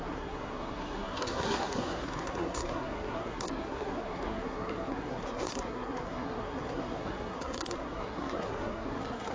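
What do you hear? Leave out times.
Steady rush of river current flowing close by.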